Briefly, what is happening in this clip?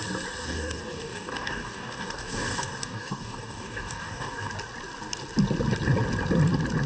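Underwater sound of a scuba dive.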